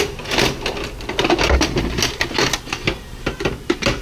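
Irregular plastic clicks and clacks as a VHS cassette is pulled out of an open VCR's tape mechanism by hand, with one dull thump a little under two seconds in.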